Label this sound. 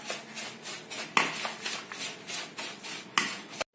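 whisk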